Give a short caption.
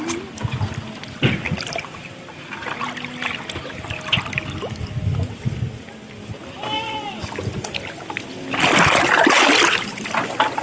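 Shallow water sloshing and splashing as someone wades and handles plastic-bottle float traps among water plants.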